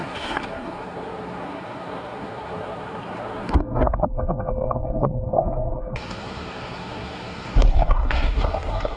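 Steady rush of river water flowing over rocks. About three and a half seconds in it turns muffled and bubbly for a couple of seconds as the camera dips underwater beside a rainbow trout held in the current, then the open-air river sound returns, with loud low rumbling near the end.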